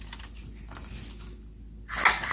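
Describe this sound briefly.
Hand-held herb grinder being twisted, its teeth grinding dried cannabis buds.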